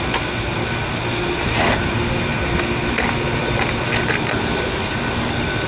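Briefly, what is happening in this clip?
Scattered light metallic clinks and knocks of condenser parts and tools being handled.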